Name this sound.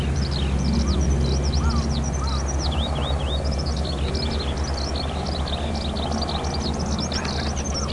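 engine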